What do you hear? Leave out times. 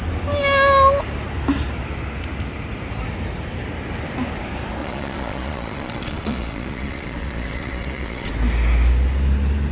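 A stranded kitten crying.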